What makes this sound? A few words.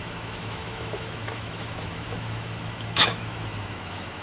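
vehicle engine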